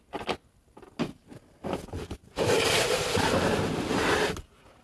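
Handling noise: a few small clicks and taps, then about two seconds of loud scraping and rubbing as the hand-held camera is moved.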